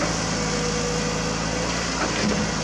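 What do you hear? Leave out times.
CAT 320D2 GC hydraulic excavator's diesel engine running steadily while it digs and loads dirt, its note shifting slightly as the hydraulics take load.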